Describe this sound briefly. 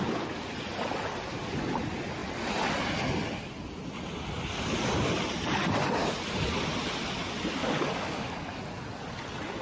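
Small sea waves breaking and washing up a sandy beach.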